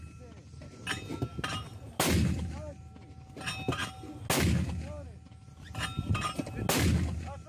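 81mm mortar firing four rounds in quick succession, one loud blast about every two and a half seconds, each followed by a low rumbling tail. Light metallic clinks come between the shots.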